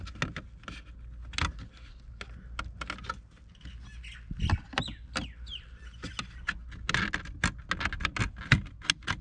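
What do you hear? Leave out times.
Scattered clicks and knocks of a screwdriver and cotter pin puller prying at the plastic shifter trim plate, popping it off its retaining tabs. Birds chirp in the background.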